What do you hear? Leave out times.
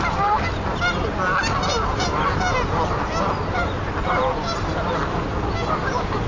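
A flock of Canada geese honking and calling, many short calls overlapping without a break.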